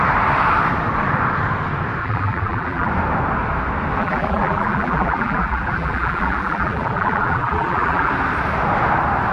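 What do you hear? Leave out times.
Road traffic passing on the four-lane Hoover Dam Bypass bridge.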